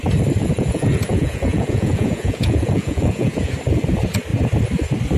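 Steady low rumbling noise with a few faint clicks spread through it.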